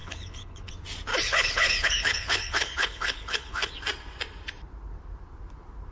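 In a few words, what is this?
laughter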